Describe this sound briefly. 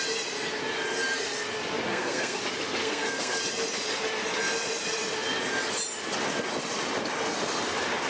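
Double-stack container well cars of a freight train rolling past at close range, making a steady noise of steel wheels on rail. A thin wheel squeal comes and goes over it.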